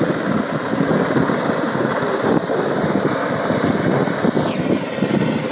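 Westland Sea King helicopter hovering, its twin turbines whining high above the dense rotor noise, with wind buffeting the microphone. The turbine whine drops sharply in pitch about four and a half seconds in.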